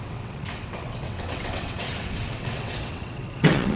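Trigger spray bottle of vinyl and leather cleaner spritzing a cloth in a run of short hisses, then a single sharp knock near the end.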